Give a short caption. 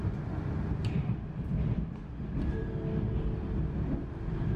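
Vienna U-Bahn train.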